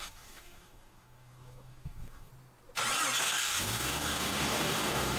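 A thump right at the start, then the Jeep Cherokee XJ's engine starting about two and a half seconds in: a loud rush of noise with a rising note as it revs up, then a steady run.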